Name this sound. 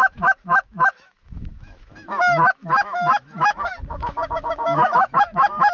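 goose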